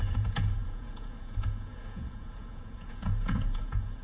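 Computer keyboard keys being pressed: a few scattered keystrokes, then a quick run of several about three seconds in, over a steady low hum.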